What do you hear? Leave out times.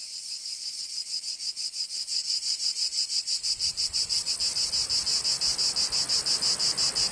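Cicadas buzzing in a dense, rapidly pulsing chorus that fades in from silence and swells.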